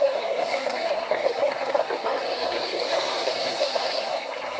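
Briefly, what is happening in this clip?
Steady underwater rushing and gurgling picked up by a camera below the surface, with short higher hissing spells coming and going.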